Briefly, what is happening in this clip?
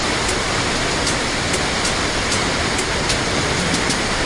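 Steady rush of a waterfall, with short, sharp high ticks scattered irregularly through it.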